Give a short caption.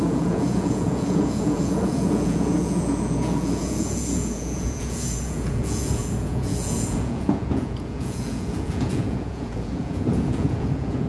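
Electric train running slowly.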